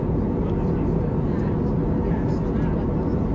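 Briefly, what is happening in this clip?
Steady cabin noise of an Airbus A320-251N in flight: the even drone of its CFM LEAP-1A turbofans and airflow past the fuselage, with a low steady hum.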